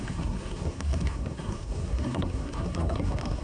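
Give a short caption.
Kayak paddle dipping and splashing in the water.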